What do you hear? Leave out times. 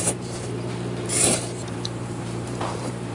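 Someone slurping soup noodles.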